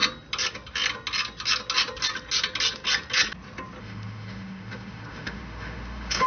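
Ratchet wrench clicking at about four clicks a second as it backs out a rear brake caliper bracket bolt. The clicking stops about three seconds in, and a single metal clink follows near the end.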